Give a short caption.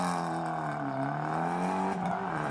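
Car engine revving, its pitch climbing and dropping back several times.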